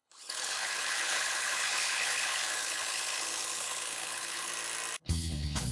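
Makita XDT14 cordless brushless impact driver running steadily for about five seconds, then cutting off sharply. A louder, lower and more uneven run of the tool follows near the end.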